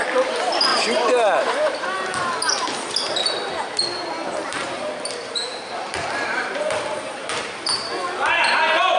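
Basketball game play on a hardwood gym floor: a ball bouncing, short high sneaker squeaks, and spectators' voices calling out near the end, all ringing in a large echoing gym.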